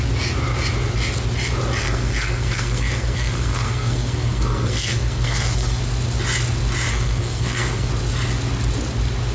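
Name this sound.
safety razor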